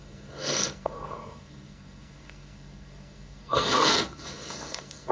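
Two short, noisy breath sounds from a person close to the microphone, the second one louder, followed by a few faint clicks near the end.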